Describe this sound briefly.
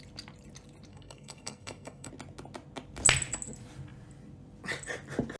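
A cat lapping water from a cut-glass mug.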